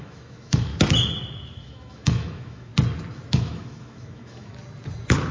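A volleyball being struck and bouncing on a hardwood court during play: about six sharp smacks at uneven intervals, each echoing in a large gym.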